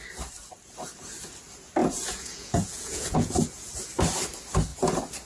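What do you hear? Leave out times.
Quilt fabric and binding being handled on a sewing machine bed: scattered soft rustles and light taps.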